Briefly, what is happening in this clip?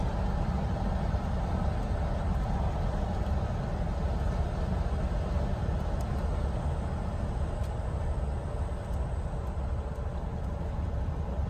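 1982 Corvette's 350 cubic-inch V8 running at a steady cruise, heard from inside the cabin as a low drone, with tyre and wind noise.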